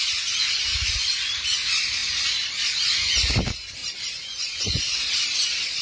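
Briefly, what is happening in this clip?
A flock of green-cheeked conures calling continuously: many shrill, high-pitched squeals and chatters overlapping at a steady level.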